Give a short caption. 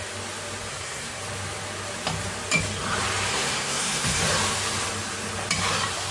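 Salmon pieces with onion, bell pepper and tomato sizzling in a stainless-steel wok over a gas flame, a steady hiss.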